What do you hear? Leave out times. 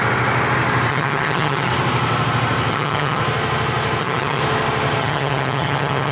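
Semi truck's diesel engine running steadily at low road speed, heard from inside the cab as an even low drone.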